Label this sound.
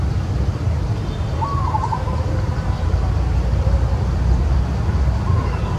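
bird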